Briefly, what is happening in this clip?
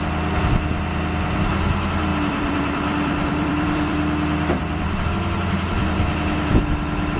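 Ford 6.0L V8 diesel engine of a bucket truck idling steadily while it powers the hydraulics of an Altec aerial boom being moved from its controls. A steady drone carries a tone that shifts slightly a few times.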